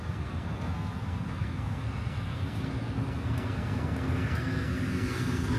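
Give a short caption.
Street traffic.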